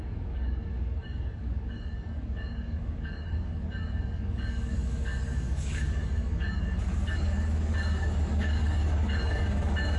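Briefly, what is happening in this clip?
MBTA HSP46 diesel-electric locomotive approaching and drawing alongside, its heavy engine rumble growing steadily louder.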